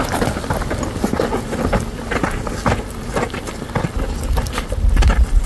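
Footsteps crunching on loose gravel and scree as several people climb a steep slope: faint, irregular crunches and small stone clicks. A low rumble builds near the end.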